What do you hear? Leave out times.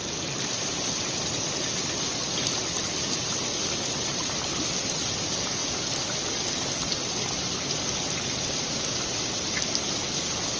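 Sulphur-spring water dripping and showering down in drops from a rock overhang: a steady hiss and patter of falling water with a few faint drip ticks.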